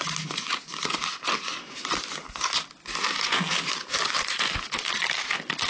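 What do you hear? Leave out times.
Clear plastic packaging and paper crinkling and rustling as they are handled and pulled open: a dense, irregular run of crackles.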